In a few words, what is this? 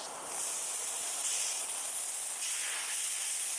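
grill sizzle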